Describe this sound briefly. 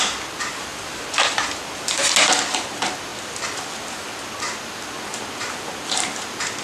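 Plastic toys, a robot action figure and a toy spider, being set down and handled on a wooden tabletop: scattered knocks and clicks.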